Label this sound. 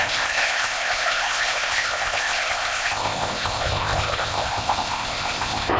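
flowing water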